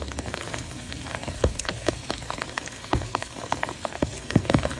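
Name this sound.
goose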